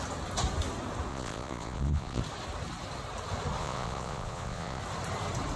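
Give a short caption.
Steady heavy rain falling during a thunderstorm.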